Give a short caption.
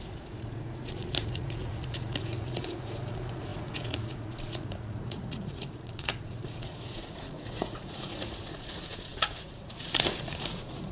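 Bubble wrap and plastic film packaging being cut, torn and peeled open by hand, crinkling.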